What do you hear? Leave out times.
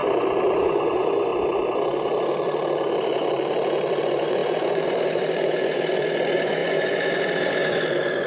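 Radio-controlled tractor's motor and drivetrain running steadily as it plows snow, a mechanical drone with a faint whine that shifts in pitch.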